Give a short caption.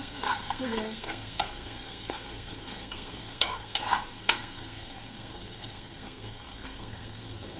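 Chickpeas sizzling as they fry in a kadhai, with a steady hiss, while a spoon stirs them. The spoon scrapes and knocks against the pan in scattered clicks.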